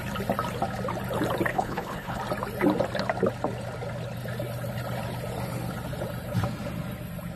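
Creek water sloshing and trickling as a hand reaches in and lifts an arrowhead off the gravel bed, with scattered splashes and knocks that are loudest about two and a half seconds in.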